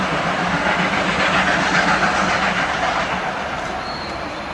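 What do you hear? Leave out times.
FS class 740 steam locomotive passing close.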